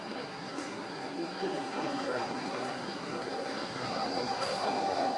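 A Melbourne tram running past on the street: a steady rolling rush with a thin, high, steady whine.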